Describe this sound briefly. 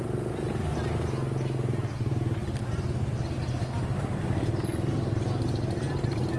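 Busy open-air market ambience: a motorcycle engine running nearby over background voices.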